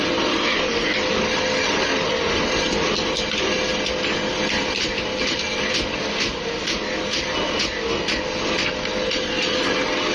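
Steady running noise of workshop machinery with a faint hum, joined from about two and a half seconds in by sharp metallic clicks at about two a second.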